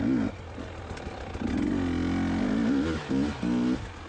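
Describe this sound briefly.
Dirt bike engine revving up and down again and again as the throttle is opened and closed in short bursts.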